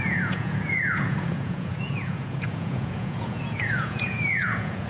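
A series of about five short whistles, each falling quickly in pitch, spaced unevenly, the loudest about a second in and near the end, over a steady low hum.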